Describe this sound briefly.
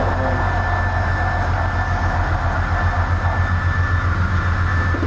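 Model freight train's flatcars rolling past on the layout track: a steady low rumble of wheels on rail.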